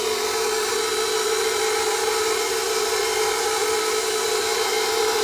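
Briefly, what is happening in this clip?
Electric stand mixer running at a steady speed, its motor humming evenly as the flat beater turns through thick cheesecake batter in the steel bowl.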